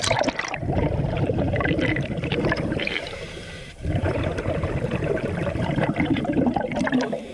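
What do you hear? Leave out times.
Sea water lapping and sloshing against a camera at the surface, with a few sharp splashes and a longer stretch of heavy churning water.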